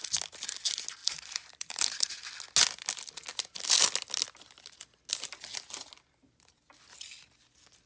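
Foil wrapper of a Panini Contenders football card pack being torn open and crinkled by hand: irregular crackling, loudest about two and a half to four seconds in, dying down near the end.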